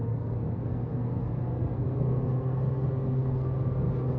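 2016 Nissan Versa's four-cylinder engine and CVT heard from inside the cabin while the car accelerates: a steady drone with a whine that rises slowly in pitch.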